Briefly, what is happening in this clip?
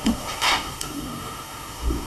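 Irregular computer keyboard and mouse clicks, about eight separate taps spread unevenly, over a faint steady high-pitched tone.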